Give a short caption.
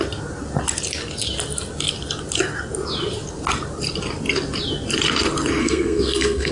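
Close-miked eating sounds: a person chewing and slurping cheesy instant noodles with bacon, a dense, irregular run of wet mouth smacks and clicks with a few sharper ones.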